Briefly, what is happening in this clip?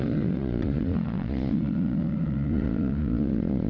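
Motocross dirt bike engine revving hard, its pitch rising and falling over and over as it accelerates and shifts.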